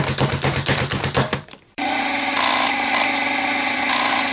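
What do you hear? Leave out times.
Pampered Chef plunger food chopper being pumped rapidly.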